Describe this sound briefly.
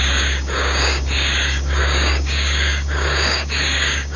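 A man's rapid breathing exercise.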